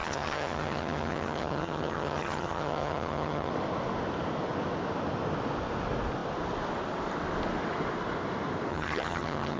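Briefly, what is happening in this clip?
Mountain stream rushing over rocks in riffles, a steady watery rush.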